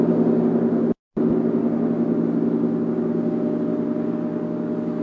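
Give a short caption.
Hanging gongs ringing after being struck: a thick wash of overlapping tones that slowly fades.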